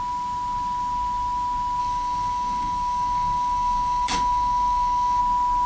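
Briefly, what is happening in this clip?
Push-button clicks on an Aurex AD-4 dynamic range expander.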